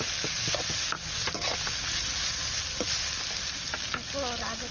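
Cooked rice being stirred and turned with a metal spoon in a steel kadai over spices tempered in hot oil. The oil is sizzling steadily, with irregular clinks and scrapes of the spoon against the pan.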